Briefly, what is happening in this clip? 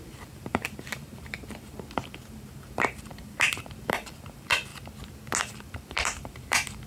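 Silicone pop-it fidget toy pressed with the fingertips.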